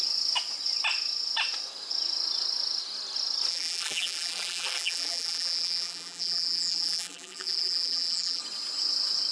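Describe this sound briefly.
Crickets chirping in long high trills broken by short gaps.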